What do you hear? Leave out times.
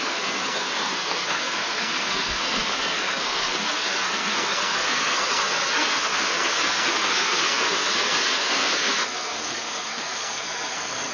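Rushing water of a waterfall, a steady dense roar that shifts abruptly in tone a few times.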